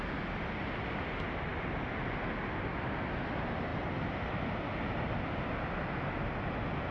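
Floodwater pouring over a dam's spillway gates and churning in the turbulent river below: a loud, steady roar of rushing water.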